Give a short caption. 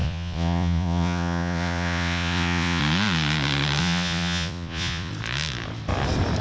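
Enduro motorcycle engines revving hard, the pitch rising and falling over and over as the throttle is worked under load on a climb.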